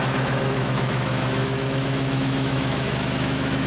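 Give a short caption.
Gravely zero-turn riding mower's engine running steadily as the mower cuts thick grass, a continuous low drone with small rises and falls in level as it works across the lawn.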